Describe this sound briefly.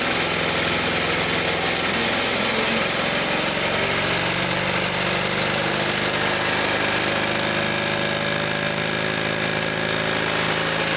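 Engine fitted with a Thunderstorm plasmoid generator running steadily.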